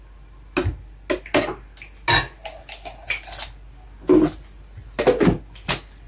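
Metal ladle knocking and scraping against a glass bowl and a plastic blender jar as thick yogurt is spooned into the jar: a string of separate clinks and knocks, the loudest a little past the middle.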